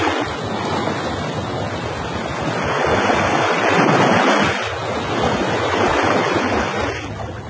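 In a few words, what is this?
ocean waves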